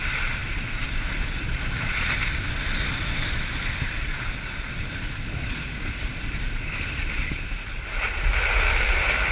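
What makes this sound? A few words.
skis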